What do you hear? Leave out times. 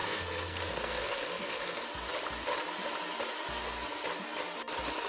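Electric hand mixer running at speed, its beaters whipping cream in a stainless steel bowl: a steady motor whine under a dense metallic rattle.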